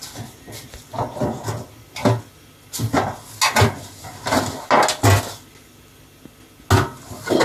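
Honey badger rummaging in a ribbed galvanized metal bin: irregular rustling of the plastic bin liner with knocks and scrapes against the bin and its lid, several sharper knocks in the middle and another about six and a half seconds in.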